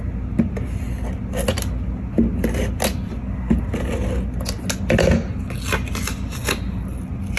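Paper and cardstock being handled on a work surface: scattered light rustles and taps, with one louder tap about five and a half seconds in.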